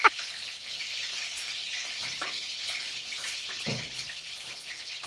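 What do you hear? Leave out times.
Chicken pieces frying in oil in a wok over a gas burner: a steady sizzle.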